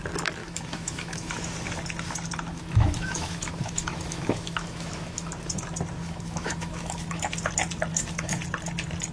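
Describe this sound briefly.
A giant schnoodle eating soaked raw food from a glass bowl: many small wet clicks and smacks of mouth on food and bowl.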